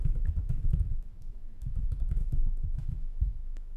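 Typing on a computer keyboard: a run of short, irregularly spaced key clicks with dull low thumps.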